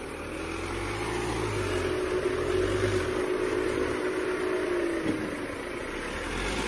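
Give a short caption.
Jeep Renegade's engine working under load as the SUV crawls through a deep dirt ditch, its revs rising and falling.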